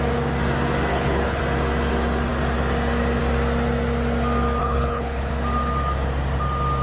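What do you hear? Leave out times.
Bobcat S650 skid steer's Kubota V3307 3.3-litre four-cylinder turbo diesel running steadily, its note shifting a few times.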